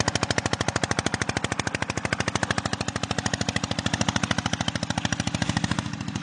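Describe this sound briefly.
Single-cylinder diesel engine of a two-wheel walking tractor pulling a disc plough through soil, its loud exhaust popping in a fast, steady beat.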